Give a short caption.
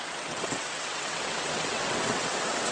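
Steady rush of water: raw sewage gushing out of an overflowing drain.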